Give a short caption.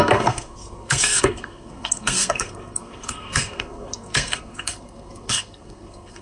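A metal spoon mixes thick cream through jelly cubes and coconut strips in a plastic bowl, making irregular small clicks and taps against the bowl.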